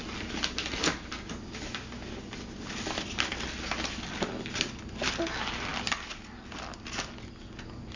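Irregular small clicks and rustling close to the microphone, with a voice starting at the very end.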